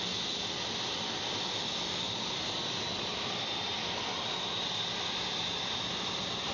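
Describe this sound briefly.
Jet aircraft engine running steadily nearby: a loud, even rushing noise with a high, steady whine held over it.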